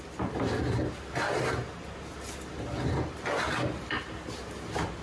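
Homemade wooden fore plane cutting shavings from a board in several short strokes, each a rough swish of the iron through the wood, with a few knocks as the plane is drawn back and set down. The cut is heavy for its 2-inch iron, and the plane sometimes sticks at the end of a stroke.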